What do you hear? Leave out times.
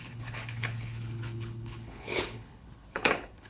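Rustling and rubbing of a stiff cardboard box being handled and its lid slid open.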